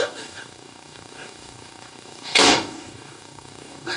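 A single sharp knock, a hard object striking something, about two and a half seconds in, with a short ringing tail.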